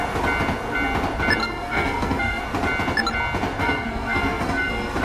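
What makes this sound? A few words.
train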